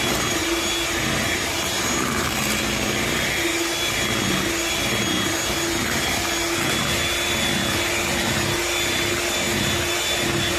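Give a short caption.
Majesty HM01 electric hand mixer running at a steady speed, its twin beaters whipping a thick mango ice cream mix in a steel bowl.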